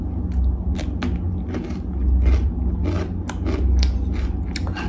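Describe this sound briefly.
A person chewing and biting food close to the microphone.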